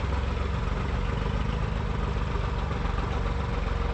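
Diesel engines of a Swaraj 855 and a New Holland tractor running steadily while the two tractors pull against each other in a tug-of-war.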